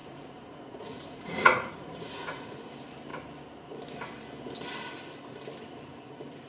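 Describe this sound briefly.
Cauliflower florets being tipped and pushed from a metal mesh colander into a stainless steel stockpot of hot pickling brine.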